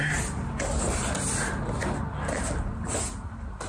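A man breathes out hard once right at the start, between sets of push-ups. After that there is low room noise with a few faint rustles from his hands and knees on a wooden floor.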